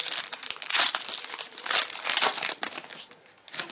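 Foil Pokémon booster-pack wrapper crinkling as the pack is opened: a dense, crackly rustle that thins out about three seconds in, with a short burst again just before the end.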